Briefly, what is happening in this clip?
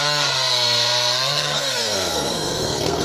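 Two-stroke chainsaw revving up and running at full throttle as it cuts through a teak log, its pitch dipping briefly again and again as the chain loads up in the wood.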